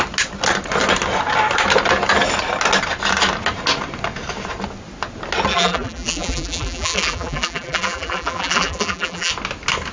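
Hard plastic body halves of a vintage Kenner M.A.S.K. Switchblade toy being worked apart by hand: irregular small clicks, taps and rattles of plastic parts, with one louder click about nine and a half seconds in.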